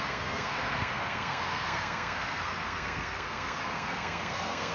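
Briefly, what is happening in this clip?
Steady road traffic on a multi-lane road: tyre and engine noise from passing cars.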